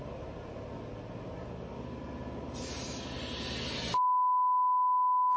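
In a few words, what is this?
air hiss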